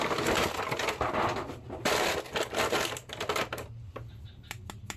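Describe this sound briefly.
Thin clear plastic blister packaging crackling and crinkling as it is handled and flexed, ending in a few separate sharp clicks.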